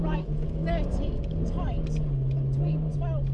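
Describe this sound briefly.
Car engine heard from inside the cabin, revving up and dropping back again and again as the car accelerates and slows between cones on a tight autotest course.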